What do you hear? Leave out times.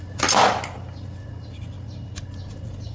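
Kitchen handling sounds around a stainless-steel bowl.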